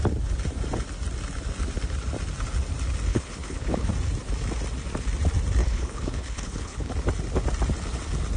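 Heavy wind-driven rain pouring down, with gusts buffeting the microphone in a loud, steady low rumble and short crackles scattered through it.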